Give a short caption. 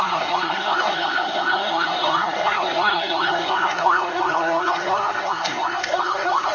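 Several emergency-vehicle sirens sounding at once.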